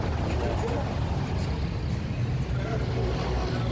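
A motor vehicle engine running steadily, a continuous low rumble, with indistinct voices in the background.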